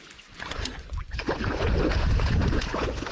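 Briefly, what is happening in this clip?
Water sloshing, gurgling and splashing close to the microphone.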